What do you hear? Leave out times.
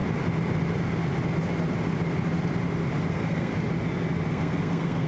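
Steady cabin noise inside a Boeing 777-300 airliner at cruise: an even rush of airflow with a constant low engine hum underneath.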